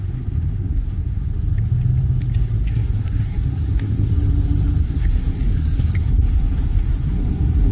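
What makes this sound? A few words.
pickup truck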